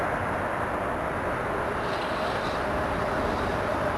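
Steady outdoor rumble and hiss with no distinct knocks or clanks.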